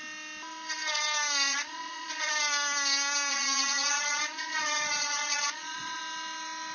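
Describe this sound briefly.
Cordless mini rotary engraving pen whining steadily as its fine burr carves into a wooden knife handle. Its pitch drops again and again, with a hissing grind, each time the bit bites into the wood.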